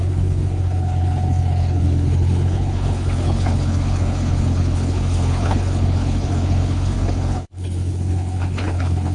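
Hitachi ZAXIS 20U mini excavator's diesel engine running steadily under digging load, a strong low hum, with a few faint knocks of the bucket working the soil. The sound cuts out for a moment about seven and a half seconds in, then carries on.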